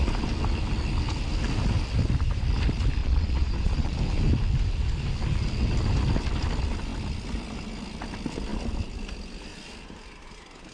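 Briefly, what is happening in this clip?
Mountain bike riding a bike-park trail: a steady rumble of wind on the microphone and tyres on dirt.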